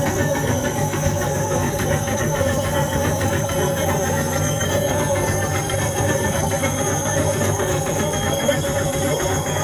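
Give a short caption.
Indesit front-loading washing machine running on a quick wash: a steady motor hum with vibration, over a faint high whine that rises slowly in pitch.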